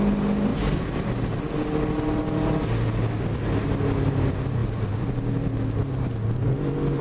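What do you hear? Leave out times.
Car engine driven hard on a race track, its pitch repeatedly climbing under acceleration and dropping sharply on lifts and gear changes. Wind buffets the microphone mounted outside the car.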